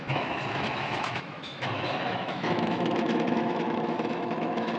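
GQ-50 rebar bender's electric motor and gear drive running as its turning disc bends a ribbed steel bar into a stirrup. It is a steady mechanical drone, with a clearer hum setting in about halfway through.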